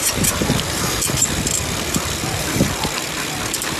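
Riding a bicycle along a paved trail: a low, uneven rumble of wind on the microphone and tyres on the path, with a few faint ticks.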